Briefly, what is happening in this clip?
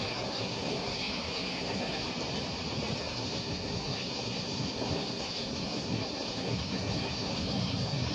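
Indian Railways express train of LHB passenger coaches running past at speed: a steady, loud rush and rumble of wheels on the rails.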